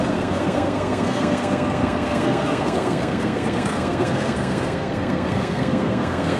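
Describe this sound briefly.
Empty Norfolk Southern coal hopper cars rolling past close by: steady, loud noise of steel wheels running on the rails, unbroken throughout.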